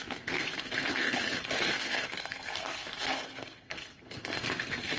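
Clear plastic bag crinkling and crackling as it is handled, with a louder sharp snap about three seconds in.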